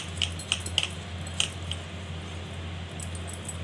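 Light clinks and taps, about eight in the first two seconds, as chopped onion is tipped and scraped out of a small glass bowl into a plastic mixing bowl. A steady low hum runs underneath.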